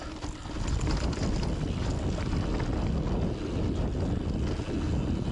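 Wind rushing over the microphone of a mountain bike rider's camera at speed, with the bike and its tyres rattling over the trail. It gets louder about half a second in.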